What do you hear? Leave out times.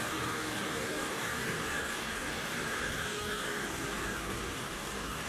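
Medevac helicopter on the ground with its turbine engines spooling down: a loud, steady rush of rotor and engine noise with high whines that slowly fall in pitch, typical of a turbine helicopter shutting down after landing.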